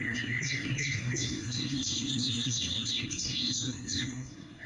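Recorded birdsong played back: a bird repeating quick, high chirps that each fall in pitch, about three a second, over a low steady hum. The chirping stops about four seconds in.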